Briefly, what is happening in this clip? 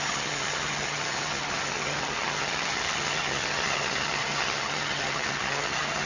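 STARS air ambulance helicopter running steadily on the ground with its rotors turning, a loud continuous turbine and rotor noise with a low steady hum underneath.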